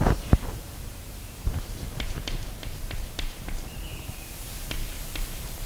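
Chalk writing on a blackboard: irregular sharp taps and short scrapes as each letter is written.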